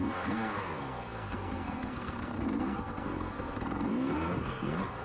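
2020 Husqvarna TE300i two-stroke enduro motorcycle engine revving up and falling back several times under throttle. The loudest rev comes about three and a half seconds in.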